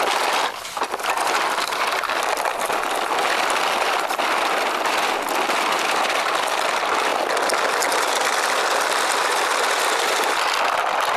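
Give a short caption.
Plastic wheels of a big toy car-carrier truck, loaded with die-cast minicars, rolling over a dirt path.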